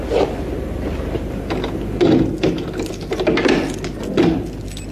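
A bunch of keys jingling and a key being worked in a door lock: a run of sharp metallic clicks and rattles, thickest past the middle.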